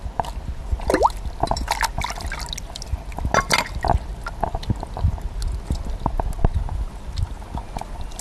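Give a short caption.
Hands washing pieces of raw rabbit meat in shallow stream water.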